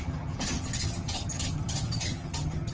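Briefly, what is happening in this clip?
Tie-down strap hardware being worked: irregular metal clicks and clinks.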